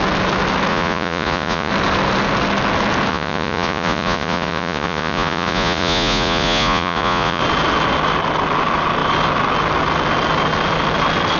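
Motorcycle engine running steadily at low speed while lane splitting between lines of cars, under a constant rushing noise. The engine note drops slightly a little past halfway.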